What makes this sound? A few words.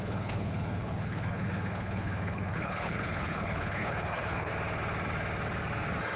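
beet cleaner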